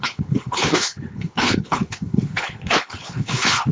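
Black foam packing sheets being handled and lifted out of a cardboard box: a dense run of irregular rubbing and scraping of foam against foam and cardboard.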